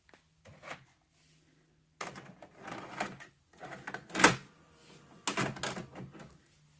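A VHS cassette pushed into the SV2000 VCR's front slot and taken in by the loading mechanism: a run of plastic clicks and mechanical clunks, the loudest about four seconds in, with a low motor hum in the pauses.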